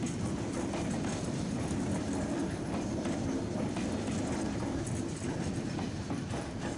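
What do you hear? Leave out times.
Nankai Rapi:t electric train passing close by, wheels clacking over rail joints with a steady rumble.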